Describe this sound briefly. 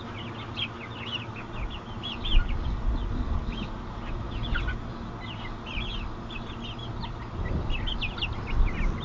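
Chickens in a coop chirping, many short high notes throughout.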